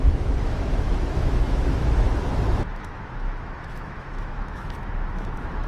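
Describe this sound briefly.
Steady rushing noise of road traffic on an elevated highway bridge, with a low rumble.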